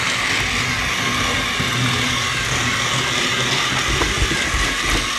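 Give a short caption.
Plarail Ryan battery toy train: a few clicks as it is handled on the plastic track.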